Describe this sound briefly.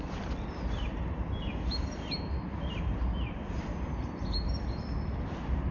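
Small birds chirping, with many short high notes that drop in pitch and come in scattered bursts, over a steady low rumble of outdoor background noise.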